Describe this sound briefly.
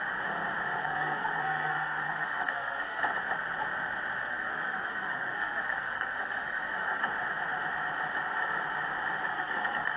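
Dirt modified race car's V8 engine running hard at racing speed, heard loud and steady from an onboard camera in the car.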